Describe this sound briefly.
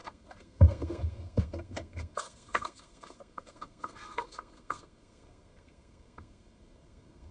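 Light clicks, taps and knocks of paper cups being pulled apart from a stack and set down on a plywood board.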